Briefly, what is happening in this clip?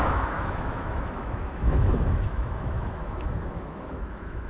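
Road vehicles passing one after another, each rising and fading as a rushing swell, with low rumbling in between.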